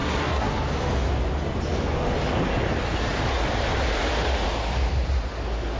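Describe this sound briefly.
Ocean surf washing onto a sandy beach.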